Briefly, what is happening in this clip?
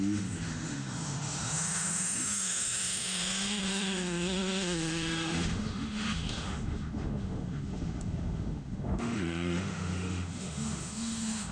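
Motocross bikes riding a dirt track, their engines revving up and falling back again and again as the riders open and close the throttle through the jumps and climbs.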